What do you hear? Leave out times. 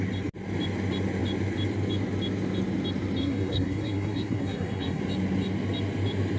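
Kubota DC-70 Plus combine harvesters' diesel engines running steadily with a deep hum while the machines cut waterlogged rice.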